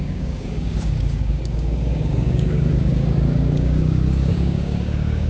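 Low rumble of a motor vehicle engine, swelling over a few seconds and dropping away near the end.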